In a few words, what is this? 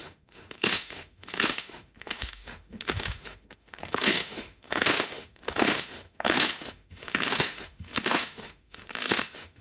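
slime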